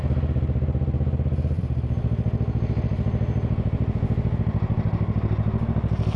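Motorcycle engine running steadily under way, its note shifting slightly about one and a half seconds in.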